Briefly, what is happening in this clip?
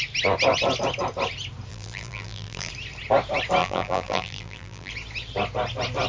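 Domestic geese and ducks calling.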